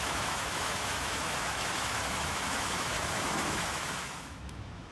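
Pool fountain jet splashing steadily into shallow water, a continuous rushing splash that fades away about four seconds in.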